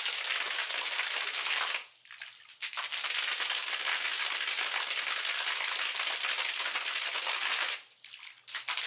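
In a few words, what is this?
fountain jet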